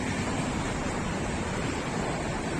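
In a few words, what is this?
rushing noise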